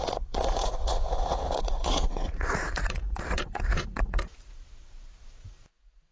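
Kinetic sand being cut and scraped with a flat blade, a close-miked grainy crunching and crumbling with many small sharp crackles that dies away about four and a half seconds in.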